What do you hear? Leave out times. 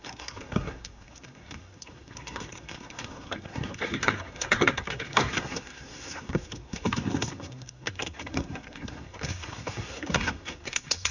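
Hands fitting wiring connectors onto the back of a car's console switches: an irregular run of small clicks, taps and rustles of plastic connectors and wire being handled.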